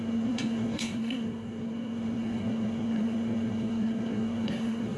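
A steady machine hum, like a room air conditioner or fan, with three light clicks of a spoon against a food container, one after about half a second, one a second in and one near the end.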